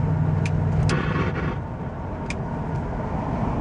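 Engine and road noise inside the cabin of a 1968 Camaro with a 327 V8 and two-speed Powerglide, under way, with a low steady hum. A few sharp clicks and a brief higher-pitched burst come about a second in.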